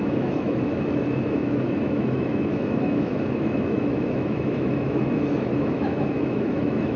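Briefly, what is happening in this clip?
Alstom R160A subway car heard from inside while the train runs at steady speed: a constant rolling noise with a steady high-pitched whine, no change in pace throughout.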